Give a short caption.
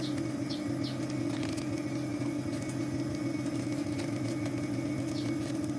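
Small birds chirping repeatedly in short, high, falling notes over a steady low hum.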